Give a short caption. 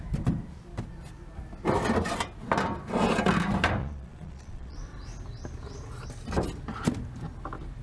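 Handling noises at a wooden box in a pickup truck bed: its bent-wire metal handle clicks and knocks.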